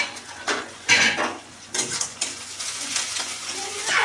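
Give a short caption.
Steel kitchen utensils clinking and scraping, with a string of sharp clinks and some ringing, over a faint sizzle of leftover rice frying in a steel kadai on a gas stove.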